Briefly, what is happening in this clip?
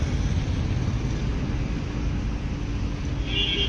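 Steady rumble of road traffic and diesel machinery.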